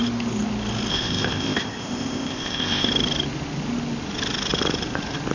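Maine Coon cat purring faintly and steadily while being scratched behind the ear, with a couple of small clicks about one and a half seconds in.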